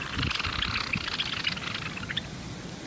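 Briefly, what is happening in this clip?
A flock of Java sparrows feeding at a seed feeder: a busy run of short, sharp chips and clicks.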